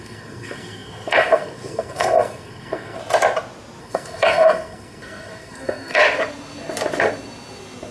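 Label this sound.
sewing machine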